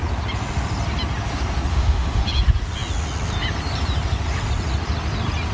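Many birds calling in scattered short chirps and quick falling notes, over a steady low rumble.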